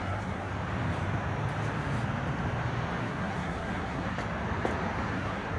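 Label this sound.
ambient noise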